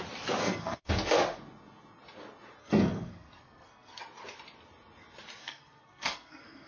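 An interior door being pushed open and handled: a knock about half a second in, a heavier thump with a low boom about two and a half seconds in, and a sharp click near the end.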